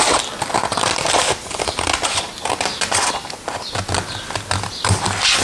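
Scissors cutting through a paper template: faint, irregular snipping and paper rustling, with one sharper click about four and a half seconds in.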